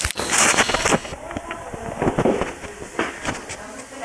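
Crackling, rustling handling noise on a handheld camera's microphone, loudest in the first second or so, then scattered knocks and rubs.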